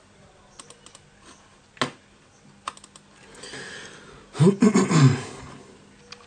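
Scattered light clicks and taps of fingers handling a smartphone and its loose replacement display module, with one louder, brief noisy sound a little past halfway through.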